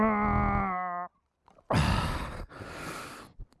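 A man's long pained groan, falling slightly in pitch, then two rough, heavy breaths: he has been winded in a fall from an adventure motorcycle.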